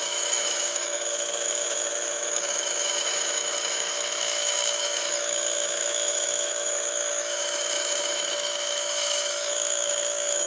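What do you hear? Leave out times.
Bench grinder grinding a steel lathe tool blank, roughing out a parting blade.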